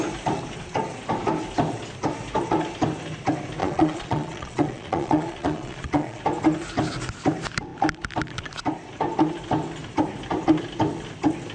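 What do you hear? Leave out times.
Large old air-started stationary engine running smoothly at slow speed.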